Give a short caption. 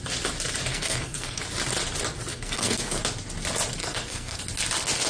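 Thin plastic bag crinkling and rustling in irregular crackles as hands pull it open and peel it back.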